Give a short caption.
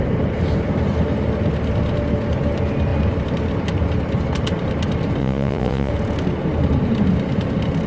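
Caterpillar C13 ACERT diesel engine of a 2007 MCI D4500CL coach running.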